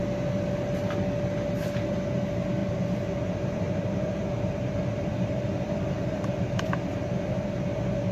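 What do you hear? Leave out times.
AC Infinity Cloudline Lite 4-inch inline duct fan running steadily, with a constant motor whine over the low rush of air through the ducting.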